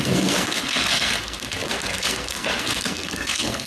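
Shiny wrapping paper being torn and crinkled by hand as a present is unwrapped: a steady run of quick crackles and short rips.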